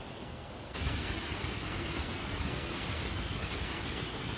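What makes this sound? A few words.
river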